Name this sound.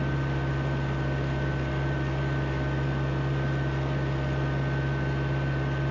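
tractor engine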